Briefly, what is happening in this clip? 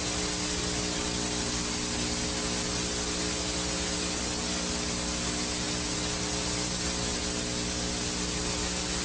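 VHS tape playback noise: a steady hiss with a low mains hum made of several steady tones beneath it.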